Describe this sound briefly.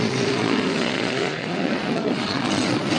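Engines of several stock-class demolition derby cars revving hard, their pitch rising and falling over and over as they accelerate and back off, several at once.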